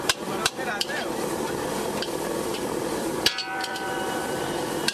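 Metal spatula striking and scraping a large steel wok while stir-frying shredded vegetables, over a steady hiss. Three sharp clangs in the first second, a louder one at about three and a half seconds that rings briefly, and another near the end.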